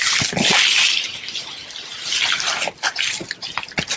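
Plastic bubble wrap faintly crinkling and rustling as it is handled and pulled off a package, with irregular small crackles, busiest in the first second.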